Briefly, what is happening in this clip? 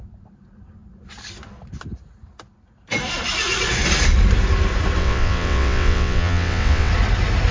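1974 Jaguar engine cold-started.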